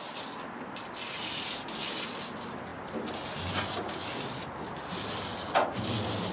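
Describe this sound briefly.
Foil bubble insulation (Thermowrap) crinkling and rubbing as the roll is unrolled and handled.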